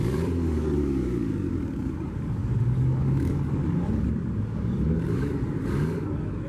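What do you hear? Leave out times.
Cars driving slowly past one after another, their engines running.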